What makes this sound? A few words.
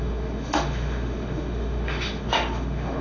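spoon and bowl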